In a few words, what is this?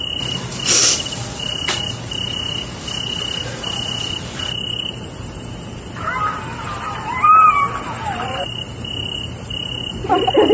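cricket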